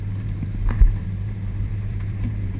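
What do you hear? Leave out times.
Detroit Diesel 6-71 two-stroke marine diesel running steadily under way.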